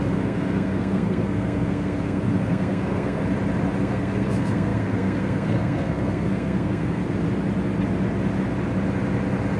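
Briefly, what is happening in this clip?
A steady low engine drone with a constant wash of noise, unchanged throughout, and faint indistinct voices beneath it.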